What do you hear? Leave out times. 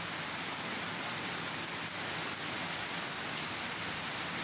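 Heavy rain falling in a steady downpour, a dense, even hiss that does not let up.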